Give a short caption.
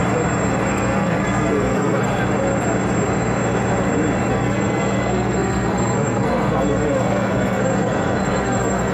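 JF-17 Thunder's Klimov RD-93 turbofan running at low power through approach and touchdown.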